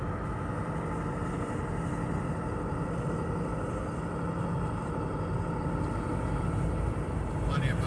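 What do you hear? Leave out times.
Steady in-cabin drone of a lifted 1996 Toyota Land Cruiser cruising at highway speed.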